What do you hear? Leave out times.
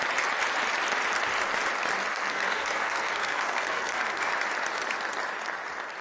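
Audience applauding.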